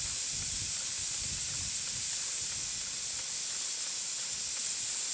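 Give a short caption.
Scale Fowler Super BA ploughing engine standing in steam, giving a steady high hiss of escaping steam.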